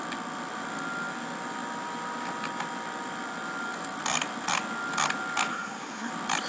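Computer mouse clicking five times in quick succession in the second half, as points of a line are placed. Under it, a steady hiss with faint thin whines.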